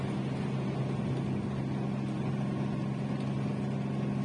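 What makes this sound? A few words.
bus horn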